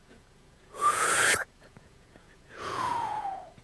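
Two breathy, whistling mouth noises made by a man imitating a glass cutter scoring a hole in glass: a short one about a second in that rises slightly and cuts off sharply, then a longer one near the end that slides down in pitch.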